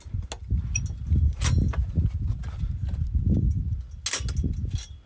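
Wind buffeting a handheld phone's microphone in uneven low rumbles, with footsteps on a grassy, stony trail and two sharp clicks about one and a half and four seconds in.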